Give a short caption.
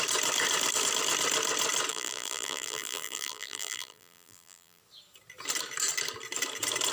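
Domestic sewing machine stitching along the edge of a fabric strip: a rapid clatter of needle strokes that swells and eases as the speed changes.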